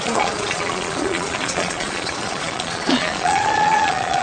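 Water trickling steadily. About three and a half seconds in comes a single long held call, lasting about a second.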